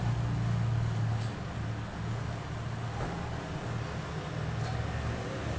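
Hot-air rework station blowing through its nozzle to heat a chip on a phone's circuit board: a steady low fan hum with a rush of air.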